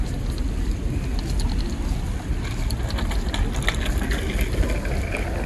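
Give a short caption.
Outdoor ambience on a seaside promenade: a steady low rumble, like wind on the microphone and distant traffic.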